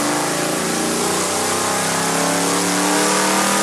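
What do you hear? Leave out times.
Chevy V8 in a Subaru Impreza WRX making a full-throttle pull on a chassis dyno.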